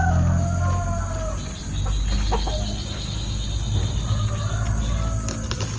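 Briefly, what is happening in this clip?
A rooster crowing.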